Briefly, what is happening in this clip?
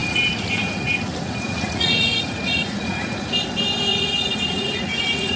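Street traffic noise with high-pitched vehicle horns sounding again and again in short stepped groups of tones.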